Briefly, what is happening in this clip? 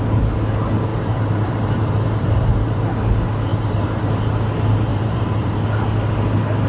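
Road and engine noise inside a car cruising on a highway: a steady low drone.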